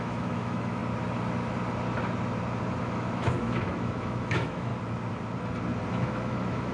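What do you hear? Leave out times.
Kirloskar diesel engine of a 2007 JCB 3DX backhoe loader running steadily while the backhoe works.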